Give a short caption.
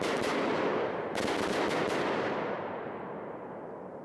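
Lucky Fireworks FD2038 'All Mine' 16 mm salute cake firing loud bangs in rapid succession.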